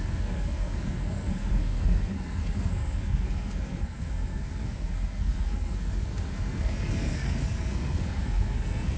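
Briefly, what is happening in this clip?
Car driving on a wet road: a steady low rumble of engine and road noise, with faint tyre hiss on the wet asphalt.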